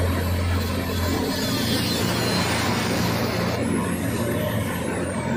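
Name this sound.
angle grinder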